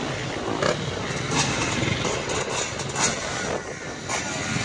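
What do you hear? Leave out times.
Several motocross bikes running and revving as they pass close by one after another, their engine notes overlapping and rising and falling.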